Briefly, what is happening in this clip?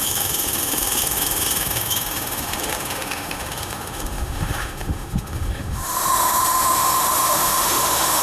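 Live-steam garden-railway locomotive running with a light rattling and clicking.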